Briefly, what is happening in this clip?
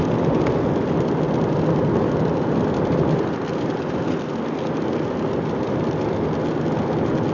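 Road noise inside a moving car.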